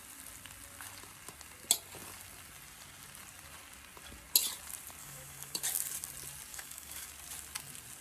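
Fried rice sizzling in a large metal wok as a metal spatula stirs and scrapes it, with sharp clanks of the spatula against the wok about one and a half seconds in and again about four and a half seconds in.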